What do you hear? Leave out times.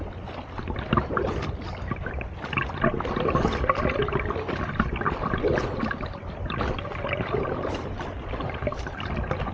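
Sea water splashing and sloshing close to a camera held at the surface, from a swimmer's arm strokes and kicks a few feet away. It is an irregular run of small splashes with no steady rhythm.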